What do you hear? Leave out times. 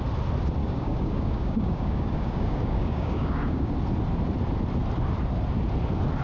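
Steady road and wind noise from a car being driven, with wind buffeting the microphone.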